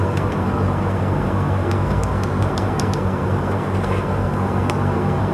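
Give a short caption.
Light clicks and taps of a small plastic toy cupboard being handled, about a dozen scattered through.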